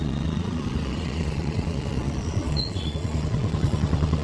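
A small engine running with a steady low throb that settles into a more distinct rapid pulse, several beats a second, near the end.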